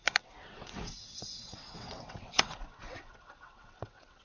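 Fishing reel being cranked with a soft, scratchy whir, broken by several sharp clicks, three close together just after the start and another about two and a half seconds in.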